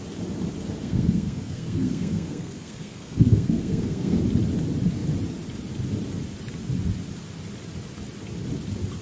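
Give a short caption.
Steady rain with rolling thunder rumbling.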